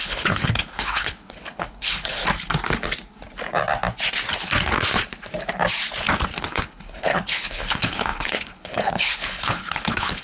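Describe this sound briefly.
Pages of a large art book with glossy paper being flipped one after another by hand: repeated, irregular paper swishes and rustles with short pauses between turns.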